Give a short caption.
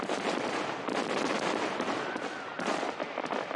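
Aerial fireworks bursting: a dense, continuous crackle with many sharp bangs.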